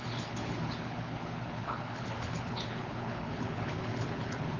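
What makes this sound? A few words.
dog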